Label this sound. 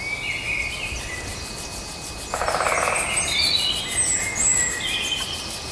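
woodpecker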